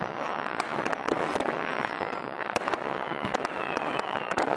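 Many fireworks and firecrackers going off at once: a continuous crackle studded with frequent sharp bangs, with a few thin whistles in the second half.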